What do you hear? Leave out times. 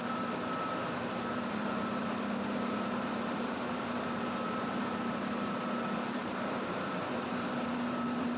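Steam boiler plant running: a steady loud mechanical roar with a constant high whine and a lower hum that swells and fades.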